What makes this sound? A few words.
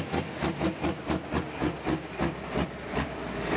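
tractor engine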